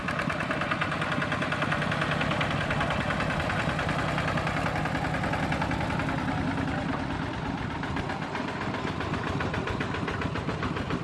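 Single-cylinder diesel engine of a two-wheel walking tractor running steadily with a fast, even chugging beat while it pulls a trailer loaded with rice sacks.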